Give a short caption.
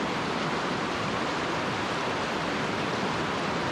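River rapids rushing over rocks in shallow pocket water: a steady, even rush of whitewater close by.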